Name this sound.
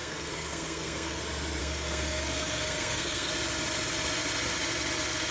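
milling spindle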